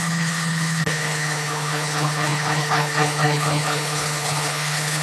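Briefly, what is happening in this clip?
Electric random orbital sander running steadily, a hum with a hiss of abrasive on the surface, sanding back thickened-epoxy filler in gouged gelcoat on a fibreglass deck.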